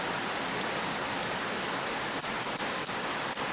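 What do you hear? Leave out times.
Computer keyboard keys typed in a short run of about eight clicks, over a steady background hiss, as a password is entered.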